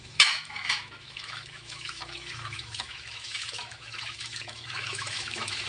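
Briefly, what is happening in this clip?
Tap water running into a sink while raw pork is washed by hand, with a few sharp knocks of a bowl or pot against the sink.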